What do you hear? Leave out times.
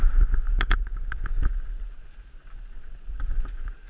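Mountain bike rolling fast down a rough dirt singletrack, heard from a camera on the rider: steady wind buffeting on the microphone over tyre and trail noise.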